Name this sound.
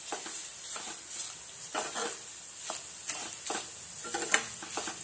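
stirring spoon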